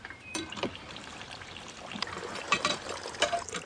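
Freshly pressed apple and pear juice trickling, with a few light clicks in the second half.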